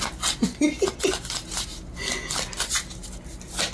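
A tarot deck being shuffled by hand: a quick run of card clicks in the first second or so, then softer card handling, with one sharp snap near the end.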